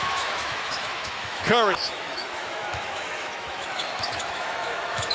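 Basketball being dribbled on a hardwood court, with short sharp knocks and squeaks over a steady arena crowd noise.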